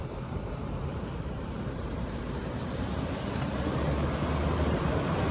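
A vehicle under way: engine drone with road and wind noise, getting gradually louder.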